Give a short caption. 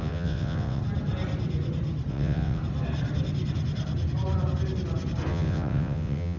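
Wooden pencil scratching on paper in quick, regular back-and-forth strokes over a low steady hum.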